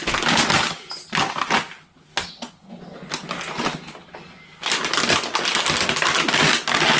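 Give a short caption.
Dry Frolic dog-food kibble rattling and clattering in long bursts of fast little clicks, as it is scooped from its bag and poured into a plastic bucket of pellet groundbait.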